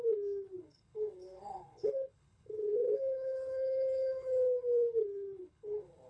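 Puter pelung (domestic collared dove, Streptopelia risoria) giving its long call: a long, steady coo that sags in pitch at its end, then a wavering, rolling note and a short clipped coo. After a brief pause, another long coo starts about three seconds in and drops near the end into the next rolling note.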